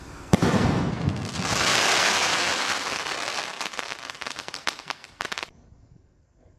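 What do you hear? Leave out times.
Pandyan Fireworks 'Fly Kingfisher' crackling sky shot: the shell climbs with a rushing hiss.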